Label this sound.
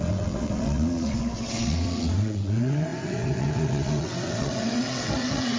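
car engine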